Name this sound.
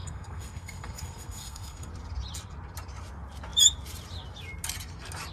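background noise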